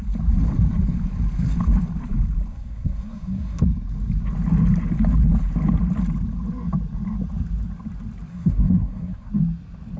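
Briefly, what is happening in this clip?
Wind buffeting the microphone over water splashing and rushing along the hulls of a Hobie sailing kayak trimaran under sail in choppy sea.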